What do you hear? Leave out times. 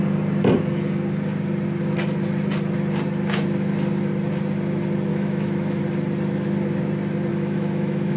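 Microwave oven running with a steady hum.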